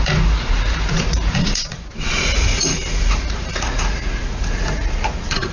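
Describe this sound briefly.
Wire-harness connector plugs being handled and pushed back into the sockets of a plasma TV's power board: scattered small plastic clicks and knocks with the noise of cables being moved.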